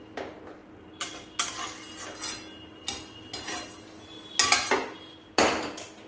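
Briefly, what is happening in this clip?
A spatula scraping and clanking against a metal kadai as curry gravy is stirred.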